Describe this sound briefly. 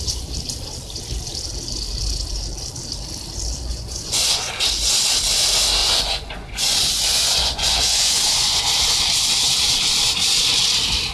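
Water spraying from a hose-fed spray wand during a car rinse, a steady hiss.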